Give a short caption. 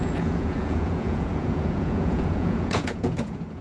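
Steady low drone of a shuttle bus's engine and tyres, heard from inside the cabin while it drives.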